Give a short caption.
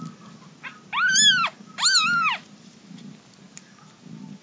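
Newborn kittens mewing while nursing: four high-pitched calls that rise and fall.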